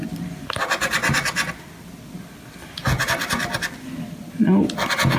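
Scratch-off lottery ticket being scraped with a small blue scraper: three short bursts of quick rubbing strokes over the latex coating, with pauses between.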